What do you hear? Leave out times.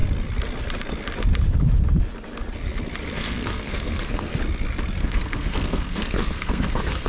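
Mountain bike ridden over rock: tyres crunching and the bike rattling and clattering over rough ground.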